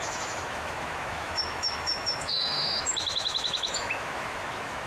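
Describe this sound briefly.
Small songbirds chirping and trilling in short high bursts over a steady background rush of noise.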